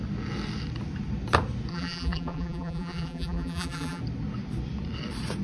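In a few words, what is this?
spoon in starch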